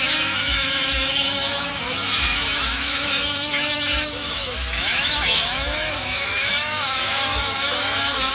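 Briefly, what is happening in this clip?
Several 1/5-scale four-wheel-drive RC race trucks' small two-stroke engines running together, their pitch rising and falling as they rev up and ease off around the track.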